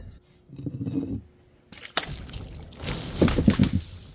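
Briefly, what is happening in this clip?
Glass bottles being smashed: a series of separate crashes and crunches, with shards ringing after the first.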